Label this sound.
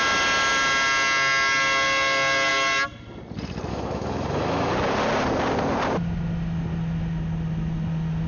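motorcycle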